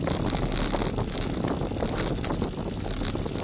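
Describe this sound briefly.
Bicycle tyres rolling fast over a loose gravel track, with continuous crunching and many small rattles and clicks from stones and the bike, and wind buffeting the bike-mounted camera's microphone.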